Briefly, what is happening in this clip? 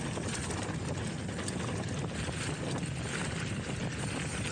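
Wind buffeting the camera microphone and a hardtail mountain bike's tyres rumbling over a rough trail while riding fast, with scattered small clicks and rattles from the bike over bumps.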